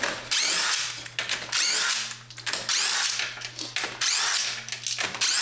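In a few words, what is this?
impact wrench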